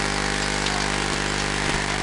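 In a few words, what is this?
traffic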